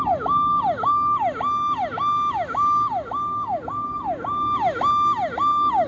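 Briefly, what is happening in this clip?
Fire engine siren.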